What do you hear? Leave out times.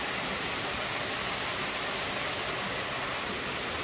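A steady, even hiss that holds the same level, with no distinct events.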